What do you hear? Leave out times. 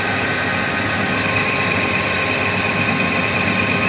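Metal lathe starting up and running steadily with a whine of motor and gearing, spinning a stud bolt in a four-jaw chuck.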